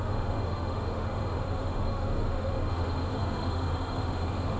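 Steady cockpit noise of a Cessna Citation 501 business jet with its Pratt & Whitney JT15D turbofans idling on the ground: an even low hum and rumble with a faint thin whine over it.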